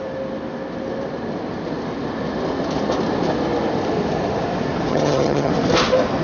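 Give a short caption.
Tatra T2 tram passing close.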